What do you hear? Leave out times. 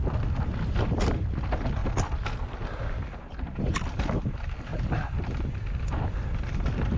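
Wind buffeting the microphone of a camera on an e-mountain bike descending a dirt forest singletrack, with steady tyre and trail rumble. Frequent irregular knocks and rattles come from the bike hitting roots and bumps.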